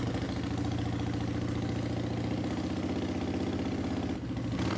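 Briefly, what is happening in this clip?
2003 Harley-Davidson Fat Boy's carbureted V-twin running just after its first start in two to three years, with engine noise that the mechanic thinks is probably the compensator and hopes is not the balancers.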